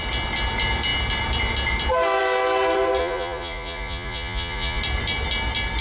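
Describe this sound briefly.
Diesel locomotive's air horn sounding the grade-crossing signal as it approaches: two long blasts, a short one.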